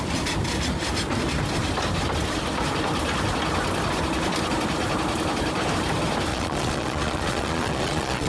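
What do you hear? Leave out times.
Narrow-gauge railway carriage running along the track: a steady rattling ride noise with many scattered clicks and knocks from the wheels and running gear.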